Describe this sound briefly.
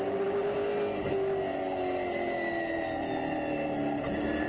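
Race car's V8 engine heard from inside the cockpit, running hard while lapping a short oval.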